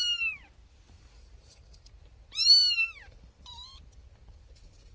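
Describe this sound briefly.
A very young Siamese kitten mewing over and over.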